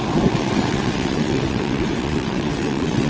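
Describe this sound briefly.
Flash floodwater rushing across a road, a steady rushing noise, with wind buffeting the microphone.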